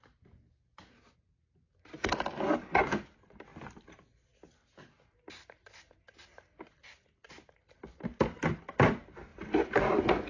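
Plastic paddle hairbrush dragged through damp hair: scratchy bristle strokes, with two louder stretches, one about two seconds in and one around nine seconds in.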